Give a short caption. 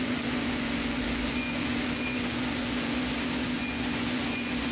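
Steady hum of a pillow-type flow packing machine.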